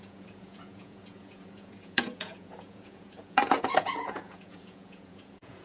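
Plastic lid of a cable management box being fitted and pressed shut: two sharp plastic clicks about one and a half seconds in, then a short clatter of knocks and clicks as the lid is pushed down.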